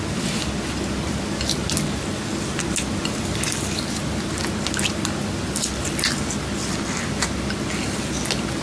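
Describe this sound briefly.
Slime with sequins and glitter mixed in being kneaded, pressed and stretched by hand, giving irregular sticky clicks and crackles. A faint steady low hum runs underneath.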